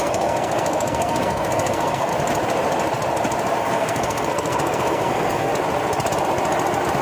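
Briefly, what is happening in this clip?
Rail trolley rattling along railway tracks: a loud, steady, rapid mechanical rattle that does not let up.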